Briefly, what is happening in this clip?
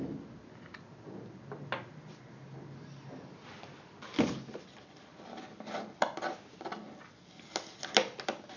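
Hands unpacking a cosmetic bottle from a cardboard box on a wooden table.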